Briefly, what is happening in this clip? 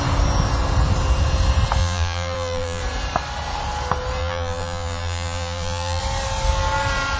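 Blitz RC Works Sky Surfer electric glider's brushless outrunner motor and propeller whining as the model flies past, the pitch bending slightly up and down, over heavy wind rumble on the microphone.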